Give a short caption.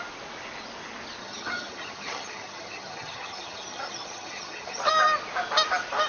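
Wild birds calling.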